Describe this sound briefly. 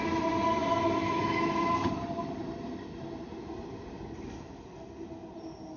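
Electric multiple-unit local train pulling out and accelerating past: its traction motors whine in several tones that rise together, over the noise of the wheels on the rails.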